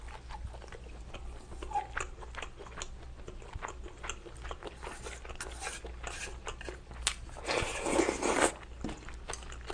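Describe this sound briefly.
Close-miked eating of shrimp noodle soup: chewing and crunching, with a run of small clicks from chopsticks and spoon.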